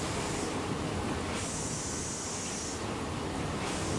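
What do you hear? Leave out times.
The paddle steamer Pirna's steam engine running, with its cranks and connecting rods turning.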